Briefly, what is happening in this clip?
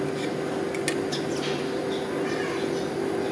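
Metal spatula scraping and pushing frozen ice cream along a stainless-steel cold plate to roll it up, with scattered sharp scrapes and clinks of the blade on the steel, over a steady hum from the ice-cream machine.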